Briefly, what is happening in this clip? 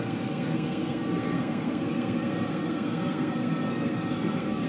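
Cabin noise of a Boeing 737-900ER climbing after take-off, heard from a window seat: the steady drone of its CFM56-7B jet engines and rushing air, with a steady high whine from the engine fans.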